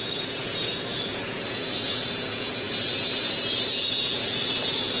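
Steady street traffic noise: a continuous hum of passing vehicles.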